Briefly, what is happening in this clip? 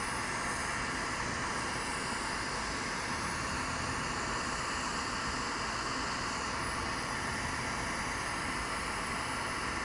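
Oxygen-fuel lampworking bench torch burning with a steady hiss while glass rods are melted in its flame.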